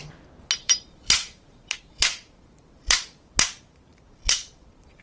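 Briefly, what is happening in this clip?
Metal spoon striking a stone crab claw to crack its hard shell.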